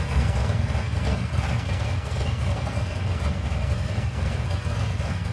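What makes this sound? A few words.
truck engine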